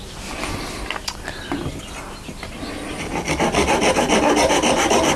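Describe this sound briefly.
Flat flush-cut hand saw cutting through a protruding wooden axle peg flush with the face of a wooden wheel, in rapid back-and-forth strokes.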